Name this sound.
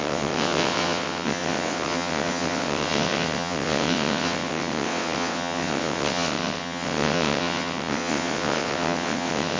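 freight train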